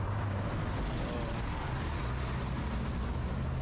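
Street traffic with a large vehicle's engine running close by: a low, steady drone whose pitch shifts about a second in.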